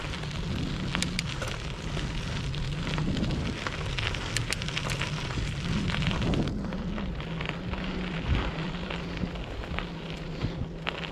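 Bicycle tyres rolling over a dirt and crushed-stone trail: a steady gritty crackle with scattered small pops and clicks, over a low wavering hum.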